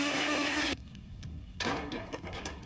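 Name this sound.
mixer grinder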